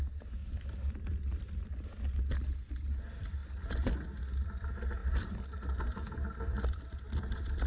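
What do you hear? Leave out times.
Mountain bike ridden fast down a dirt forest singletrack, heard from a camera on the bike or rider. There is a steady low rumble of the ride, with frequent sharp rattles and knocks as the bike runs over roots and stones.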